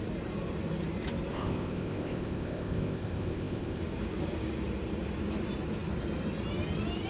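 R188 subway train on the elevated line closing its doors and pulling out: the steady hum of the standing train, a single knock about a second in, then the rising whine of its AC traction motors starting up near the end as it begins to move.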